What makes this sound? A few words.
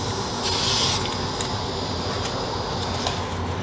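spray can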